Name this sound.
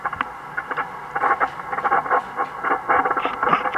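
stirring sauce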